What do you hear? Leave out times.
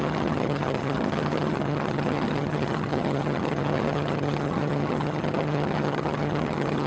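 1929 Ford Trimotor's radial engines running loud and steady, heard from inside the cabin as the plane rolls along the ground.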